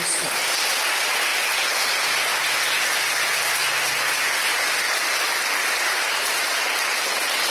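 Steady applause from a hall full of schoolchildren clapping.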